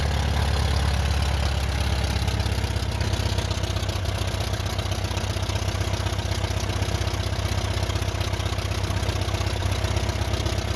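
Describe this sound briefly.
A Van's RV-8's four-cylinder horizontally opposed aircraft engine running just after its first start, propeller turning.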